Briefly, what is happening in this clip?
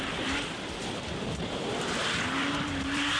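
Rally car engine revving hard, its pitch rising and falling, over a steady rush of noise.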